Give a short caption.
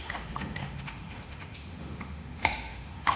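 Giant panda biting and chewing a raw carrot: irregular crunches, with a few sharp loud bites among the smaller chewing sounds.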